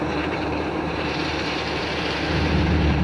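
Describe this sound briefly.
Wind rumbling on the microphone over a steady low hum.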